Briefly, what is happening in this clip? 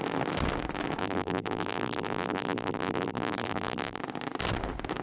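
A mass firing of thousands of firework rockets, bursting in a dense, rapid, crackling volley of overlapping bangs.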